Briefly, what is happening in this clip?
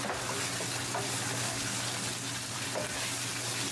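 Ginger, garlic and green chili paste sizzling in hot olive oil with cumin seeds as a wooden spatula stirs it around the pan, with a few light clicks of the spatula. A kitchen exhaust fan hums steadily underneath.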